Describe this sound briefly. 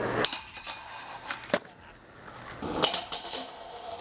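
Skateboard riding: wheels rolling on asphalt with a rough hiss, broken by several sharp clacks as the board is popped and lands, and scraping as it grinds on the metal grind rail.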